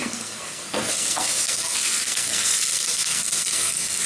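Minced garlic sizzling as it browns in hot bacon fat in a nonstick frying pan while it is stirred with a plastic spatula. The sizzle grows louder about a second in, and a few light knocks of the spatula against the pan come in the first second and a half.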